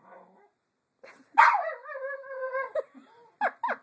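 A dog's long, wavering, pitched vocal call, a 'talking' howl-like yowl, starting about one and a half seconds in and lasting about a second and a half, followed by two short yelps near the end.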